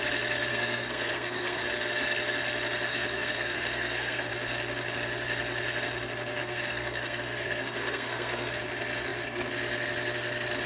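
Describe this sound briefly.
Benchtop drill press switched on and running steadily as its bit drills metal through a pinning jig on a rifle's front sight.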